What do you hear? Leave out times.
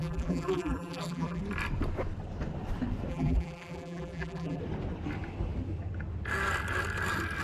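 Low steady hum of an offshore fishing boat drifting with its motor running, while a mahi is fought on a spinning rod alongside.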